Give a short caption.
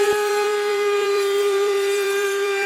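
Router in a router table running at full speed with a steady high whine, its bit cutting eastern red cedar spindles.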